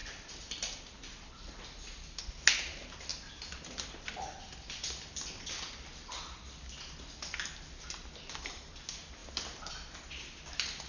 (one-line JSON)
{"title": "Audun-le-Tiche, France - Audun shaft", "date": "2016-08-20 10:40:00", "description": "Sound of the water falling in the Audun-le-Tiche ventilation shaft, which is 80 meters deep.", "latitude": "49.46", "longitude": "5.96", "altitude": "338", "timezone": "Europe/Paris"}